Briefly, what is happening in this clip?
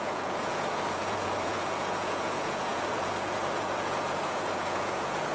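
Loud steady roar of a Tu-95 bomber's turboprop engines with a low drone underneath.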